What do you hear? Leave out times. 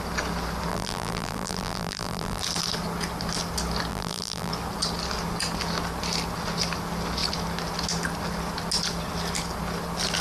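A person chewing raw vegetable salad (shredded carrot and greens).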